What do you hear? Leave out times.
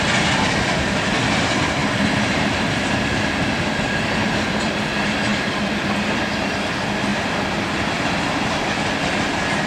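Coal train of CSX open-top hopper cars rolling past at steady speed: a continuous rumble and steel rail noise.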